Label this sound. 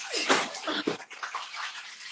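frying oil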